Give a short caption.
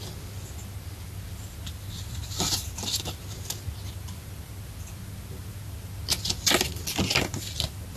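Handling noise from a clear plastic packaging bag and a paper card.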